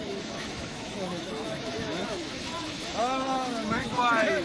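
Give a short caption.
People's voices: several people talking at once.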